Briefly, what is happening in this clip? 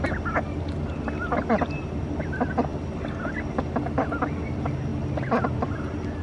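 Domestic ducks quacking and chattering as they swim and dabble in a wading pool.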